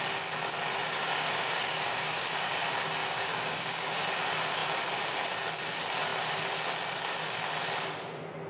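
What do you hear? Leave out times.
MIG welding arc on a steel I-beam, crackling steadily as the bead is laid.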